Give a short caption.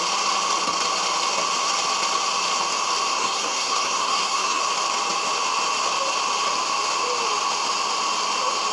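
Electric kitchen blender with a steel jar running steadily at full speed, grinding dates with milk into a shake, a loud even motor whine.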